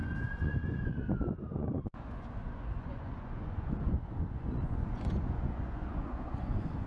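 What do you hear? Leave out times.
An emergency vehicle's siren wails in one slow rise and fall of pitch over street traffic noise.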